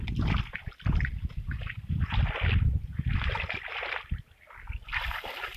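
Shallow muddy marsh water splashing and sloshing in irregular bursts as a person wades and gropes through it by hand.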